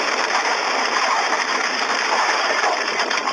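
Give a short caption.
Aftermath of a vehicle explosion picked up by a door surveillance camera's microphone and heard through a phone's speaker: a loud, steady rushing noise straight after the blast.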